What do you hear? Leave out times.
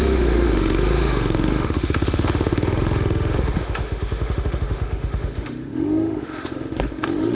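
Honda XR400 single-cylinder four-stroke dirt bike engine pulling hard at steady revs to carry momentum over an obstacle.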